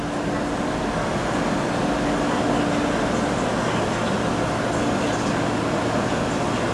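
MTR diesel locomotive No. 62 running through a station on a non-stop working: a steady engine drone with one held tone.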